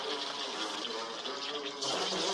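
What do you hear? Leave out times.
A man urinating in a long, loud stream into a urinal, heard through a microphone and loudspeaker.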